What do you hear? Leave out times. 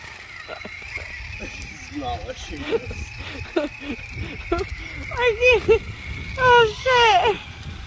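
Radio-controlled car's electric motor running with a steady whine as it tows a pet stroller over asphalt, over a low rumble.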